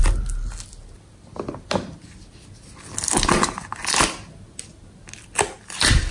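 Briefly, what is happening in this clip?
Hands squeezing, stretching and tearing apart foam slime, making many quick, irregular clicks and short rustling tears.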